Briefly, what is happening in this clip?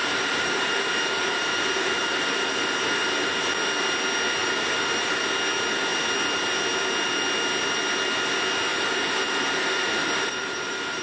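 Burner of a homemade metal-melting furnace running at full fire.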